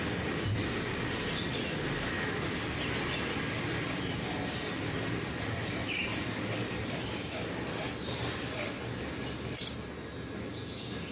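Knife blade sawing and scraping through the dry, papery wall of a hatched praying mantis egg case (ootheca): a steady rasping rub. There is a brief low thump about half a second in and a sharp click near the end.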